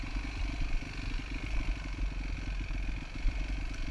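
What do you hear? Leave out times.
Dirt bike engine running as the bike is ridden along a bumpy trail.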